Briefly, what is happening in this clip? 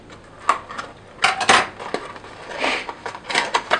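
Scissors snipping through packaging and being set down with a clatter on a wooden desk, amid handling of cardboard and plastic packaging.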